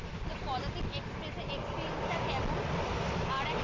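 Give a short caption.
Loud, steady running noise of a moving passenger train heard from inside a sleeper coach with its window open, with a woman talking over it.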